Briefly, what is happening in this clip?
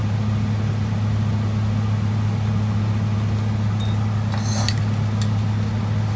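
A steady low hum throughout.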